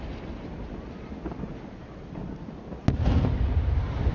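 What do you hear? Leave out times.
Fireworks display.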